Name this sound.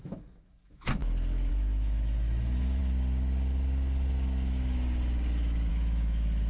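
utility vehicle engine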